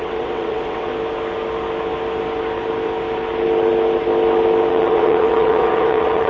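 Steady hum made of a few held tones over a hiss, with no voices, growing slightly louder about three seconds in: the background noise of a live broadcast audio feed.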